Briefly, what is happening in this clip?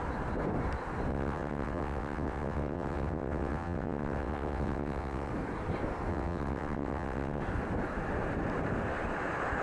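Wind rushing over a bike-mounted action camera's microphone while riding a bicycle along a street, with tyre and road noise underneath.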